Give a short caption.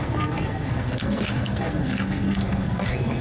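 Close-up mouth sounds of someone eating rujak: wet chewing with scattered small crunches and clicks from the pineapple, guava and fried peanuts.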